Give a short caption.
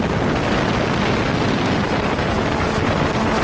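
Hexacopter's electric motors and propellers humming steadily in flight, picked up by the onboard camera, with wind rushing over its microphone.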